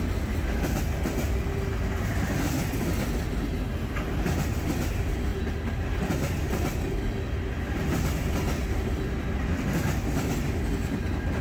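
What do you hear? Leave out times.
Freight train of garbage container cars passing on the near track: a steady loud rumble of steel wheels on rail with a repeated clickety-clack of the wheels clicking over the rails.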